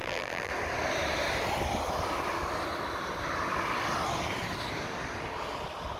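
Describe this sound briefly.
Motorway traffic passing close by: the tyre roar and engine noise of lorries and cars swell and fade several times as vehicles go past, over a steady low rumble.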